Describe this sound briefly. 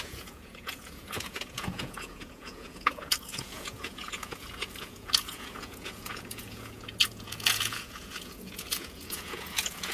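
Close-up mouth sounds of biting and chewing a crusty bánh mì baguette sandwich.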